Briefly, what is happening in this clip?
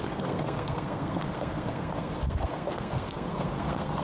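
Horse hooves clip-clopping on a gravel track, faint and irregular.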